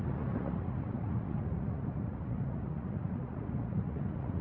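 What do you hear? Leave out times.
Steady low rumble of an erupting fissure vent spattering lava, mixed with wind on the microphone.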